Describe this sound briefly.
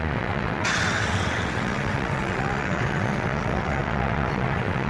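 City street traffic: a steady roar of vehicles running and passing.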